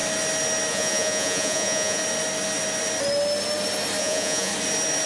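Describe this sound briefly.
Vacuum cleaner motor spinning up with a rising whine, running steadily at a high pitch with two brief dips in speed.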